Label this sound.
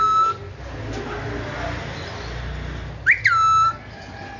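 parakeet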